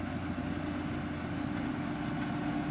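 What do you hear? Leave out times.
Heavy diesel engines of a SANY motor grader and Sakai SV521DF vibratory road rollers running steadily as they spread and compact a gravel road base.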